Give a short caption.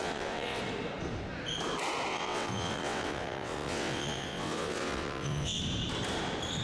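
Squash rally: the ball struck by rackets and hitting the court walls in quick, irregular succession, with shoes squeaking on the hardwood court floor.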